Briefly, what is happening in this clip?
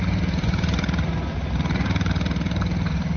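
Yanmar SV08 micro excavator's small diesel engine running steadily while the machine is worked.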